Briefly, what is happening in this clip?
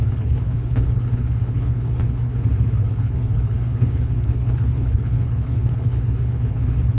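A steady, unchanging low hum.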